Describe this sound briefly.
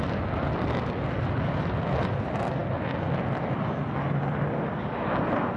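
Loud, steady jet noise from an F-14 Tomcat's twin engines as it flies past.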